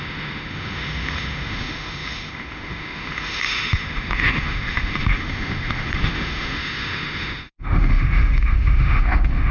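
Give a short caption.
Wind rumbling on the microphone and water rushing past the hulls of a sailing catamaran under way.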